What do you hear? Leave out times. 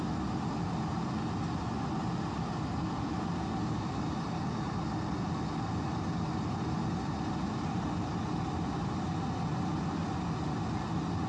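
Boeing 747-400ER cabin noise at a window seat over the wing: a steady, loud rush of airflow and jet engines while the airliner descends on approach with its flaps extended.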